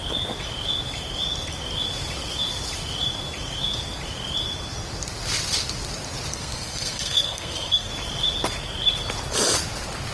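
A short, high chirping call repeated about three times a second, dropping out for a couple of seconds past the middle and then resuming. A few brief rustling crackles sound over it, the loudest near the end.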